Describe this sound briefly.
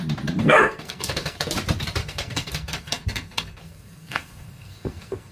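A 3-month-old bullmastiff puppy barking in play at a push broom, about half a dozen sharp barks with a couple of longer, lower growls between them.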